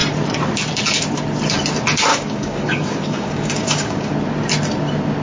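Soft, scattered rustles and light taps of food being handled and laid on a plate at a kitchen counter, over a steady low hum.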